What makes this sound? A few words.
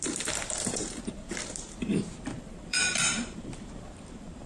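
plastic bag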